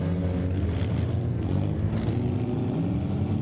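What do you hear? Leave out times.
Many six-cylinder demolition derby car engines running and revving at once, their pitches rising and falling over one another as the cars accelerate and reverse.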